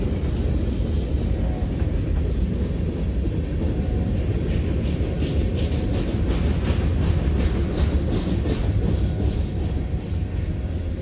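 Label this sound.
freight train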